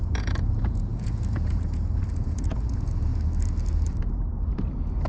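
Wind rumbling on the microphone while a baitcasting reel is cranked to retrieve an A-rig, with scattered light clicks from the reel and line.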